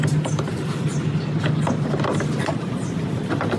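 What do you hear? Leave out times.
A few light, scattered clicks and knocks of metal parts being handled as a collar and gear are worked onto the spindle shaft in a Logan 200 lathe's cast-iron headstock, over a faint steady low hum.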